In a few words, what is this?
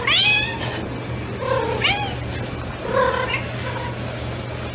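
cat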